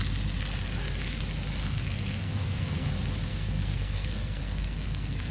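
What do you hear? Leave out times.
Camp stove burning under a pan of frying greens: a steady rushing of the flame with faint crackles and sizzling.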